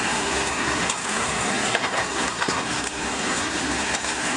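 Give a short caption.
Automatic turf harvester running: a steady engine and hydraulic drone with a continuous clatter and rattle from its cutting and conveyor mechanism.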